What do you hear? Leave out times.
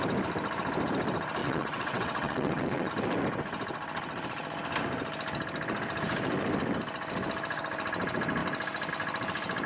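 Two-wheel hand tractor's single-cylinder diesel engine running under load, chugging unevenly as it works through flooded paddy mud.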